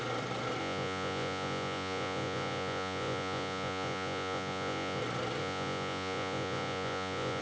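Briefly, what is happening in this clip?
Film projector running: a steady mechanical whirr with several constant tones, unchanging throughout.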